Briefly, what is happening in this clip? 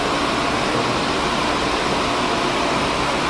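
Steady, even rushing hiss that holds the same level throughout, with no distinct events.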